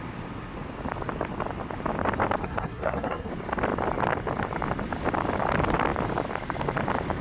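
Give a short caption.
Wind buffeting the microphone over the low rumble of a car driving slowly along, with scattered clicks.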